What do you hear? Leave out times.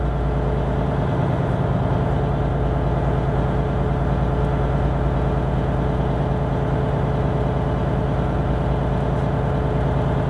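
Boat's marine diesel engine running steadily, its note changing in steps a few times as the engine speed is changed.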